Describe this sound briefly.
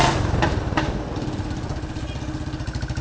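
Royal Enfield Bullet 350's single-cylinder engine running through a free-flow bend pipe and an empty, baffle-less silencer: a loud, fast, even exhaust thump while riding.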